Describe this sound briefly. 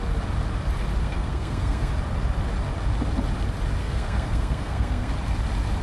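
Loud, steady low rumble with no distinct events.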